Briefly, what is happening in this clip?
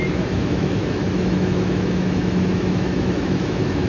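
Heathrow Express electric train standing at the platform with its equipment running: a steady low hum over an even rushing noise.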